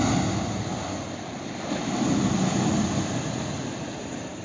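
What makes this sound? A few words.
ocean waves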